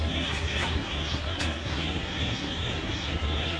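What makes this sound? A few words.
ambient noise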